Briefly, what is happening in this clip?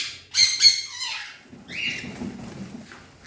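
Blue-and-gold macaw squawking: about six loud, rough squawks at uneven intervals.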